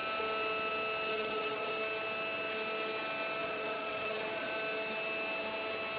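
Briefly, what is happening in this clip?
CNC router spindle running at high speed, its bit milling a wooden panel. A steady whine of several high tones over a hiss of cutting, with a lower tone that swells and fades as the bit moves.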